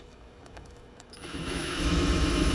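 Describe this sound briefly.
A few faint clicks.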